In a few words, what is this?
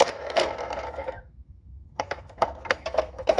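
toy cars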